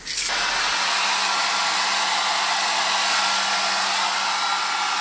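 Handheld hair dryer running steadily, blowing warm air over fresh enamel spray paint to flash off the solvent between coats: an even rushing of air with a steady low motor hum under it. It switches on about half a second in and cuts off near the end.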